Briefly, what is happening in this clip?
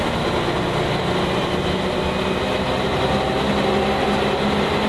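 Cabin sound of a Volvo B10L bus under way: its rear-mounted Volvo DH10A 9.6-litre six-cylinder turbo diesel runs steadily, and a whine climbs in pitch several times as the bus gathers speed.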